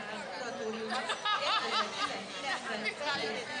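Crowd chatter: many people talking at once, overlapping voices with no single speaker standing out.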